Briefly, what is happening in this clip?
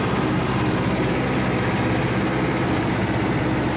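Farm tractor engine running steadily, close up from the driver's seat.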